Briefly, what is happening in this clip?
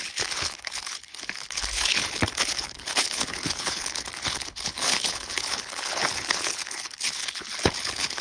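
Thin plastic wrapping crinkling and crackling as hands handle cellophane-sealed electric toothbrush brush heads in their plastic tray: a continuous run of irregular crackles.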